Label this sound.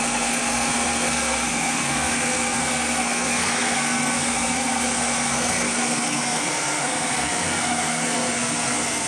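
engine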